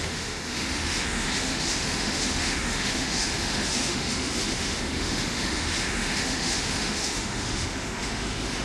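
Rows of wooden matchsticks burning in a chain, a steady fizzing hiss with faint flickering crackle as each match catches.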